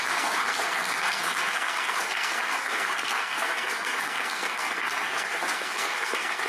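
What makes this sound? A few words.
applause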